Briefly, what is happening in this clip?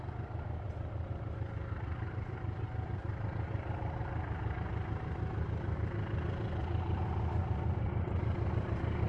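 CC 201 diesel-electric locomotive's engine running with a fast, even throb, growing steadily louder as the locomotive comes closer.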